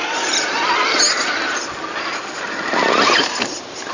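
Vanquish H10 Optic RC trail buggy's electric motor and gear drivetrain whining as it drives, the pitch wavering up and down with the throttle.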